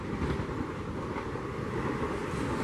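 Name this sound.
train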